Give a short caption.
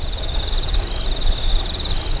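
Night insects chirping.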